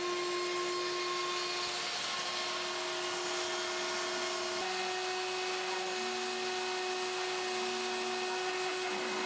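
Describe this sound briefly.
CNC milling machine cutting balsa and plywood.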